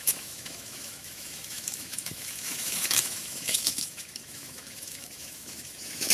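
Young pigs chewing and working through fresh banana leaves and stalks: a steady rustle and munching, with a few sharper crackles, the loudest about six seconds in.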